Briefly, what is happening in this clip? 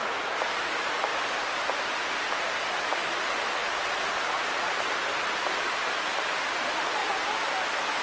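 A tall indoor waterfall: a curtain of water pouring down a multi-storey wall, giving a steady, even rush.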